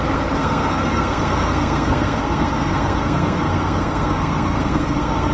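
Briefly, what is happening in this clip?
An engine idling steadily: an even hum with one steady tone in it.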